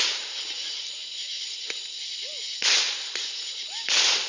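Fireworks exploding: three loud bangs, at the start, just before three seconds in and about four seconds in, each fading over about half a second, with smaller sharp pops between them and a steady high hiss behind.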